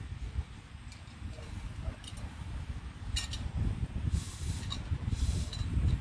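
Low wind rumble on the microphone, with a few light, sharp clicks as the cord, Figure 9 carabiner and stainless cup bail are handled while rigging the pot hanger.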